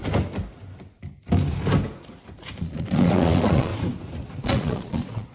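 A cardboard box being cut open with a utility knife: the blade slits packing tape and cardboard, with irregular scraping, rustling and light knocks of the cardboard. The loudest stretch comes about three to four seconds in.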